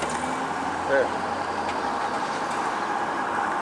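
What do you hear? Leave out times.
Ambulance siren.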